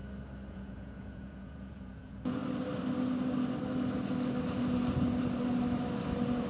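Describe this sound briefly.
A tractor towing a silage trailer drives past, its engine and rumble slowly fading.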